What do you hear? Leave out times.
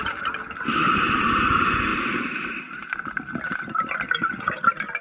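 Scuba diver breathing through a regulator.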